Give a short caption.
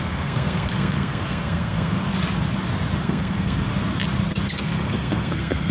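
Steady low outdoor rumble.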